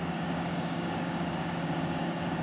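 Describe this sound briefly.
Engine of a SANY 55 m truck-mounted concrete pump running steadily with a constant hum.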